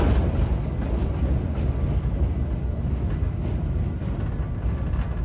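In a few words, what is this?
subway train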